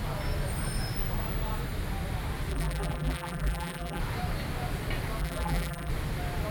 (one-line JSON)
{"title": "Gongguan, Zhongzheng District, Taipei City - Night market", "date": "2012-06-30 17:24:00", "description": "SoundWalk, walking in the Night market, Binaural recordings", "latitude": "25.01", "longitude": "121.53", "altitude": "18", "timezone": "Asia/Taipei"}